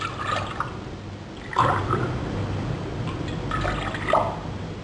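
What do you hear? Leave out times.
Water poured from a drinking glass into a stainless steel saucepan of sugar and lemon slices for sugar syrup, in three short pours, the last one louder and ending sharply.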